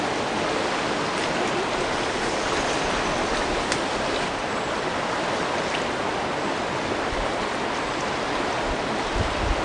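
Fast river current rushing steadily, with a few low bumps near the end.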